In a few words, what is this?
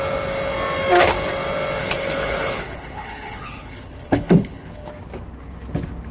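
log splitter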